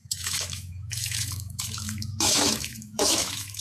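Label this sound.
spoon stirring pot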